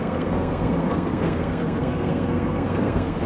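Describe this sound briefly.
Carrot harvester at work: a steady machinery drone from the engine and drives, with the rattle of soil and carrots running over the lifting webs.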